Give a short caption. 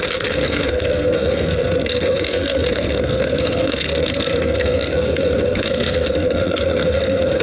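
Steady droning hum with rushing noise from travel along a road, unchanging throughout, with a few faint clicks.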